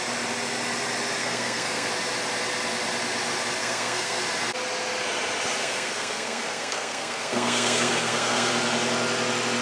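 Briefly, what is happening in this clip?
Bosch Premium Electric Duo XXL canister vacuum (BSG81380UC) running on carpet: a steady motor hum and rush of air that starts suddenly.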